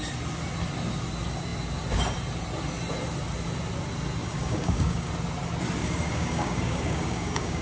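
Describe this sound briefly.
Steady low machine hum under a constant background noise.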